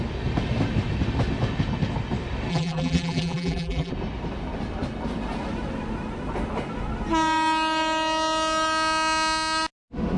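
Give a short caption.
Indian Railways passenger coaches passing close by on the adjacent track, a steady rumble and clatter of wheels over the rails.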